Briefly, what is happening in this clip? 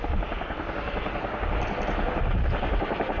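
Bell UH-1 helicopter in flight.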